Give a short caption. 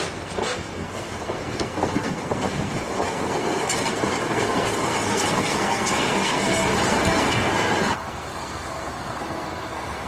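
Railroad passenger cars and a caboose rolling past close by, their steel wheels clicking over the rail joints with some squeal.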